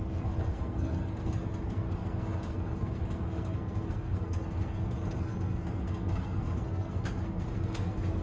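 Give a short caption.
Bus diesel engine and drivetrain running steadily under way, with tyre and road rumble, heard from inside the driver's cab.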